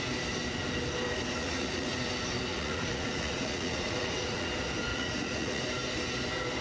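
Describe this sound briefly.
Amtrak Auto Train's Superliner bi-level passenger cars rolling past, a steady loud rumble of wheels on rail with thin whining tones running through it.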